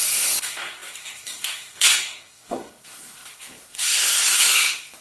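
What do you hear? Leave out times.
Cordless drill-driver running as it drives screws into the galvanised steel frame sections.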